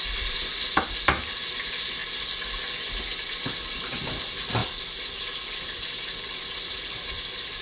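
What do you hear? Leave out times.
Buttermilk-coated chicken deep-frying in a pot of hot oil: a steady sizzle.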